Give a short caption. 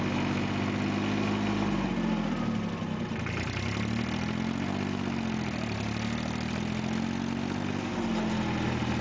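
Compact diesel farm tractor engine running while the tractor is driven.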